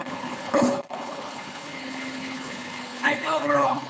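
A performer's voice over a stage PA system in two short phrases, one about a second in and one near the end, over a steady hiss and hum.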